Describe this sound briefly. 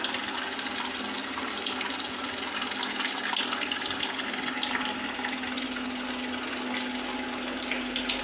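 Lathe coolant pump running while a thin stream of coolant pours from the flexible nozzle and splashes onto the lathe, with a steady hum underneath and small scattered ticks of dripping.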